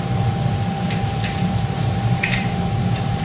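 Short, irregular scrubbing strokes of a rag wiping down a bare cast-iron Nissan VG30DETT engine block ahead of painting, over a steady low hum with a faint constant tone.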